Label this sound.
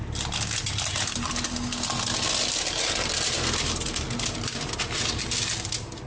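baking paper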